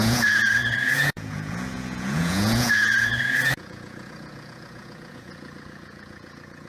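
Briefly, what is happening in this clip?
Dog giving repeated loud vocal cries that sound like a car engine revving and tyres squealing.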